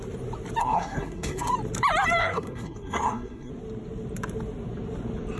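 Miniature schnauzer giving a few short whines and yips, each falling in pitch, the loudest about two seconds in, over the steady low rush of the car wash heard from inside the car.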